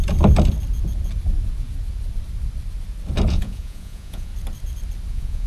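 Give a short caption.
Steady low rumble of wind on the microphone, with two short knocks.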